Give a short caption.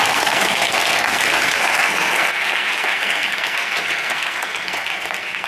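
Audience applauding at the close of a panel discussion.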